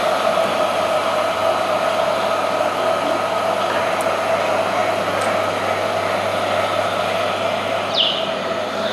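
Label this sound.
background noise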